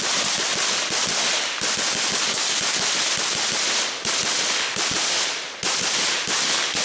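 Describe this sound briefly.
Rapid rifle fire from two shooters, shots coming in fast overlapping strings with a few short pauses.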